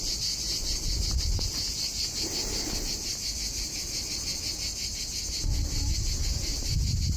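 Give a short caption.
A steady chorus of insects chirring in the trees, a fast even pulsing that never stops.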